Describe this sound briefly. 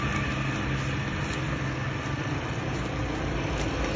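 A motor vehicle engine running close by, a steady low rumble over outdoor street noise.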